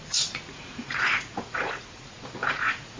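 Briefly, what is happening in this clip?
A sharp click as a soda can is picked up.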